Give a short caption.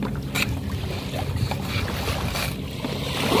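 Steady wind and surf noise, with a few short sharp clicks of a filleting knife against a plastic cutting board as whiting are filleted.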